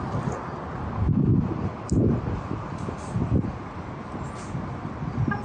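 Outdoor urban background noise with irregular dull low rumbles of wind buffeting a phone microphone, loudest about a second and a half and two seconds in.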